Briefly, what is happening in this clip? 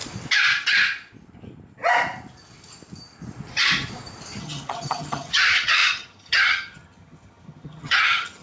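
Small dogs barking excitedly in short, sharp, high-pitched yaps, about eight barks, some in quick pairs.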